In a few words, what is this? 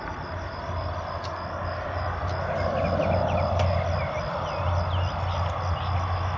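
cricket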